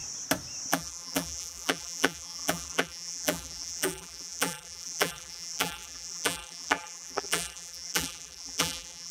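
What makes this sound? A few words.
hoe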